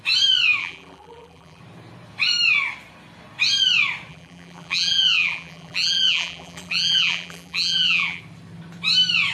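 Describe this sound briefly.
A cat meowing over and over.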